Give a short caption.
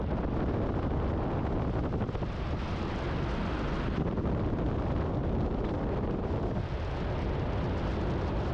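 Steady, loud rush of freefall wind blasting across the camera's microphone during a skydive.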